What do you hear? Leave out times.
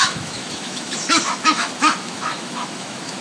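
Egyptian geese honking.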